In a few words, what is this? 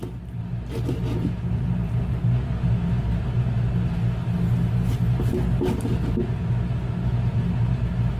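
knife chopping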